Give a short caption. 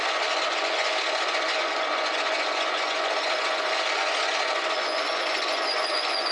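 Small benchtop metal lathe running steadily while a 1/4-inch twist drill in the tailstock bores through a spinning piece of brass.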